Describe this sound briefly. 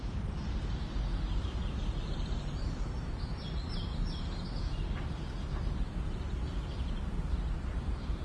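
Birds chirping now and then over a steady low rumble of background noise.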